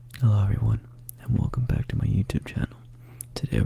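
A person speaking in a soft whisper in short phrases, with small clicks between the words and a faint steady low hum underneath.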